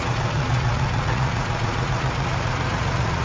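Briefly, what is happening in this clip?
Fendt tractor's diesel engine running steadily while it works a Stoll front loader stacking round bales.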